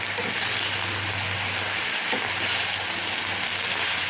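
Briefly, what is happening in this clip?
Vegetables sizzling in a wok while a wooden spatula stirs and tosses them, with scattered light taps against the pan. The sound cuts out briefly a few times.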